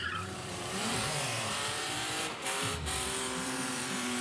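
BMW E36 3 Series saloon's engine revving hard as the car drifts and spins its rear tyres, the revs rising and falling. A high tyre squeal falls in pitch at the start.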